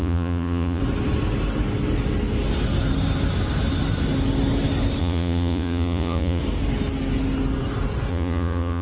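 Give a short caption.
CLAAS Jaguar 980 forage harvester heard from inside its cab while chopping corn. Its V12 diesel and the cutting machinery run in a loud, steady drone.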